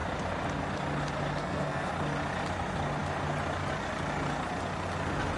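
Fire engine's diesel engine running as the truck drives slowly past close by, a steady low drone.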